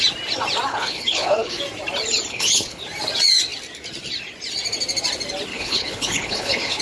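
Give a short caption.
A chorus of caged songbirds in a bird shop: many short, high chirps and whistles overlapping.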